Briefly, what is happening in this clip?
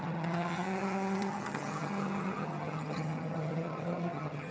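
Several 1600 cc autocross cars racing on a dirt track, their engines revving, with the pitch rising and falling over and over as they accelerate and lift through the corners.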